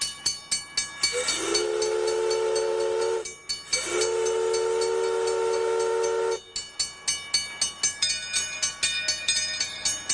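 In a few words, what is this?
steam locomotive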